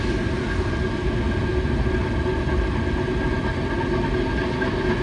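BNSF manifest freight train passing out of sight: a steady low rumble with an even hum running through it.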